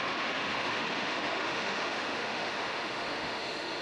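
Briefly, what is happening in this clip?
A Boeing 767-300's Rolls-Royce RB211 jet engines roar as the airliner rolls along the runway past the listener.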